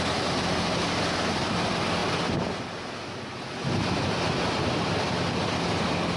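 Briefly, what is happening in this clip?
Wind buffeting the microphone over the rush of the wake and the steady low hum of the cruise boat's engine.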